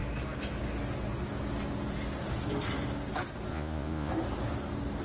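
Diesel engine of a tracked excavator running steadily under load as the machine drives down a dirt slope.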